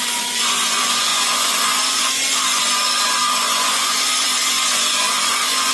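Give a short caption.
Pneumatic air cutter (die grinder) with a cutting bit running at a steady high-pitched whine while it shaves aluminium off an intake manifold flange, with a grinding, scratchy cutting noise over it. The flange is being thinned to match the thickness of the exhaust manifold flange so the shared gasket seals without leaking.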